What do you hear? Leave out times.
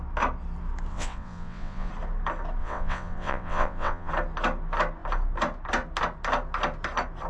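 Bronze thru-hull fitting and its nut scraping as the nut is turned down by hand against a wooden backing block, the fitting bedded in sealant.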